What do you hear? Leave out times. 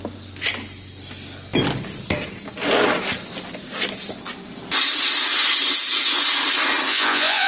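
Knocks and clanks as a dual truck wheel is handled.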